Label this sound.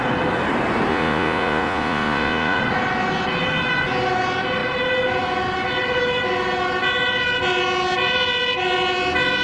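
siren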